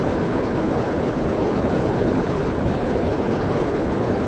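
Mountain river water rushing steadily over its bed, an even hiss with no breaks.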